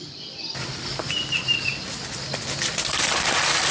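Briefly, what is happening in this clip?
Rural ambience.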